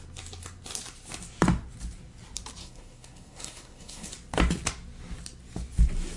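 Baseball trading cards and foil pack wrappers being handled, with soft crinkling and rustling and three louder sharp taps, the first a little under two seconds in and the others near the end.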